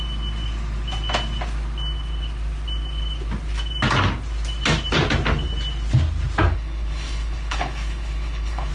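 Kitchen cabinet and the things inside it being handled, with a run of knocks and clatters from about three and a half to six and a half seconds in, the loudest near the end of that run. A short high beep repeats about once a second under a low steady hum and stops about five and a half seconds in.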